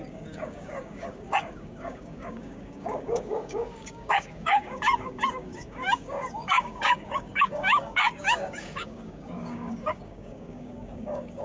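Bully Gull Terrier puppy yipping: a single yip, then a quick run of about a dozen short, high yips from about three to nine seconds in.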